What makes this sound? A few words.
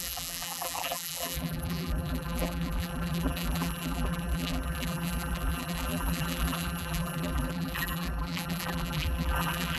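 rain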